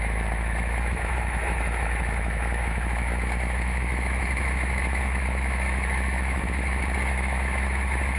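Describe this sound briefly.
Go-kart engine running hard around a race track, heard from an onboard camera on the kart, a steady loud drone with rushing wind and road noise.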